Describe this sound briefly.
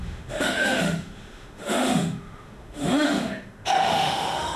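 A man's loud, breathy vocal exhalations and groans, with no words, five in all.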